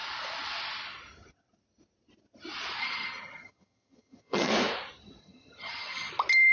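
Metal tools and engine parts handled during an engine teardown: several short bursts of hiss, a heavy knock about four and a half seconds in, then a sharp metal strike near the end that rings on with a clear tone for about a second.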